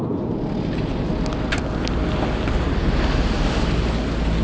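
Wind buffeting the microphone over the rush of waves aboard a sailboat under way, with a few light knocks.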